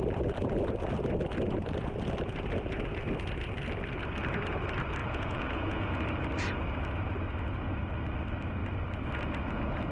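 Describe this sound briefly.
Heavy rain hitting a car's roof and windshield, with tyre hiss on the flooded road and engine rumble, heard from inside the car.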